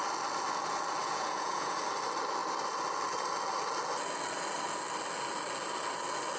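MAPP gas hand torch burning with a steady hiss of the flame while it heats an aluminum coil for a rod repair. About four seconds in, the hiss shifts slightly in tone and drops a little.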